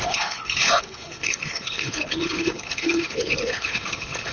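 Dry red sand-cement chunks crushed and crumbled by hand, the gritty grains pattering into a clay pot. The crunching is loudest in the first second, then gives way to a softer trickling patter.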